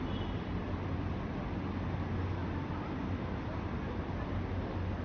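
Boat engine running steadily, a low even hum, with water and wind noise from the moving boat.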